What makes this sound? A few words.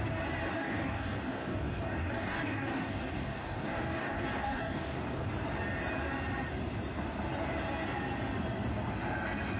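freight train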